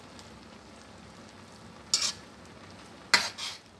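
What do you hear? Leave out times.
Metal spoon stirring a simmering cream sauce with shrimp in a stainless steel wok, scraping and clinking against the pan in about a dozen sharp, irregular strokes, some in quick pairs. Under it the sauce keeps up a steady low sizzle as it simmers down.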